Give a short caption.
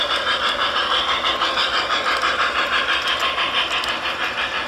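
Model train running on the layout: a model Y6b steam locomotive and its passenger cars roll past with a steady rattle of wheels and motor on the track, plus fine clicks over the rail joints.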